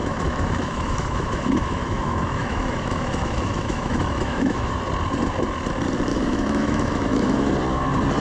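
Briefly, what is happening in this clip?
A 300cc two-stroke dirt bike engine running under throttle while riding a trail, the engine note rising and falling with the throttle.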